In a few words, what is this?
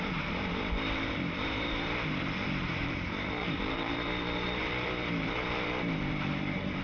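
dirt bike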